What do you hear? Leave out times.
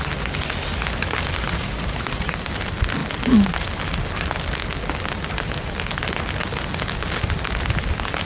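Rain pattering steadily, with many small sharp drop clicks over a low rumble.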